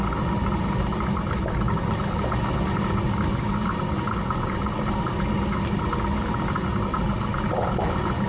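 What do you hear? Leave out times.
Coffee maker brewing: a steady watery sound over a low hum.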